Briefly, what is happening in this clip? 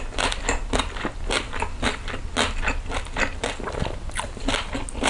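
A person chewing bossam close to the microphone.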